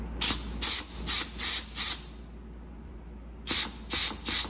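Compressed-air blow gun fired in short hissing puffs to air-check an E4OD transmission's coast clutch drum, testing that the clutch applies and its sealing rings hold. About five quick puffs come in the first two seconds, then after a pause another run of five near the end.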